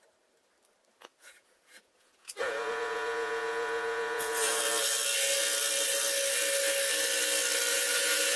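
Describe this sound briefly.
Electric scroll saw running and cutting through a strip of wood.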